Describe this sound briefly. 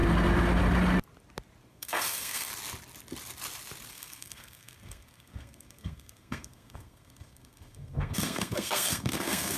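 Fuel dispenser running while a car's tank is filled.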